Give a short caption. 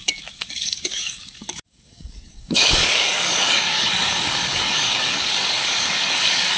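Whole spice seeds crackling and popping in hot oil in a wok, with a spatula stirring.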